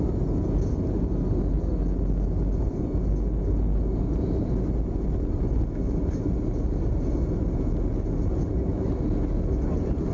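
Cabin noise of a BAe 146 airliner on its takeoff roll: its four Lycoming ALF 502 turbofans at takeoff power, with the rumble of the wheels on the runway, heard from inside the cabin. A steady, loud, deep rumble.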